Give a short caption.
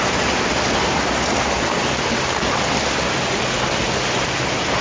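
Shallow rocky creek running over stones: a steady rush of water, with a few faint scattered ticks.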